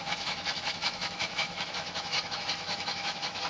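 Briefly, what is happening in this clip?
Hydraulic engine hoist being pumped to lift a car body shell, with a long run of rapid clicking and creaking over a steady hum.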